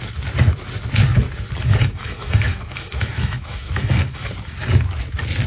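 White plastic toilet repair flange being twisted and pressed down into the drain pipe by a gloved hand: irregular dull knocks and scrapes of plastic on the pipe and subfloor, about one or two a second, with a sharper click about half a second in.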